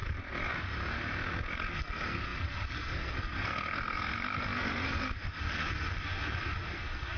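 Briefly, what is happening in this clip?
Dirt bike engine on the move.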